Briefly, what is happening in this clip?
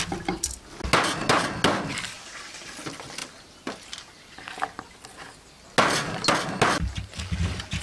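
Hands working coarse salt in a metal pot: grains crunch and scrape.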